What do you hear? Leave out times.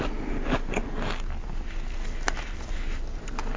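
Repeated bites into mouthfuls of fine, snow-like ice, crunching and crackling. Between bites a plastic spoon scrapes through the ice in the tub.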